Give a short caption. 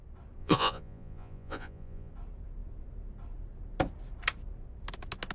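Low, steady room hum with a few separate clicks.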